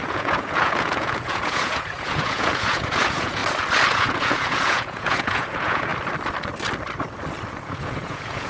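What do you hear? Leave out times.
Wind rushing and buffeting over the microphone on a moving motorcycle, with its engine and tyre noise underneath.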